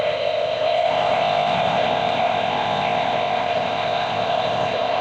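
Handheld gas-canister torch burning with a steady, loud hissing rush while brazing copper refrigerant pipe onto a refrigerator compressor.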